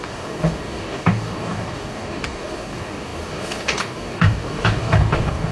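A cat grooming, licking its paw and foreleg: short, wet clicks of the tongue, a few scattered at first, then a quicker run in the second half.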